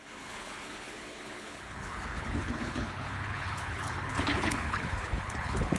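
Outdoor street noise: a steady hiss with irregular low rumbling from wind on a phone microphone, starting after a brief silence and growing louder about one and a half seconds in.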